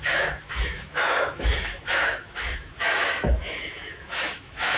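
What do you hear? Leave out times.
A person's hard, rhythmic breathing during a bodyweight workout.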